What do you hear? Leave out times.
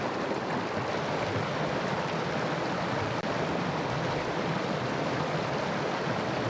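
Shallow mountain creek running over rocks.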